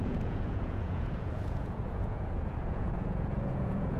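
City street ambience: a steady rumble of passing traffic.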